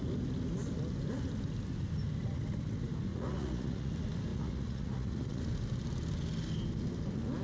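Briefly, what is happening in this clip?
A large group of motorcycles, cruisers and sport bikes, riding slowly past in a procession, engines running at low revs in a dense, steady rumble, with a few short revs that rise and fall.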